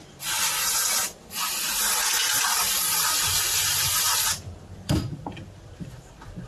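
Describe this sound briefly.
Aerosol cleaner sprayed from a can onto the gears of an RC truck's center differential in a plastic tub.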